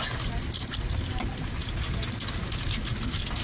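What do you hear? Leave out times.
Scattered light clicks of a computer mouse and keyboard being operated, a dozen or so irregular clicks, some in quick little clusters, over a faint room hum.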